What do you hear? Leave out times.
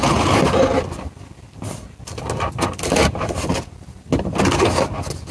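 A cardboard box being handled and its packing tape slit open with a small knife: faint, scattered taps, scrapes and short tearing sounds.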